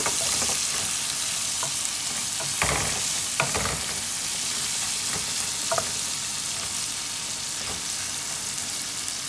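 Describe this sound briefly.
Sliced onions, garlic and ginger sizzling in hot oil in a metal pan.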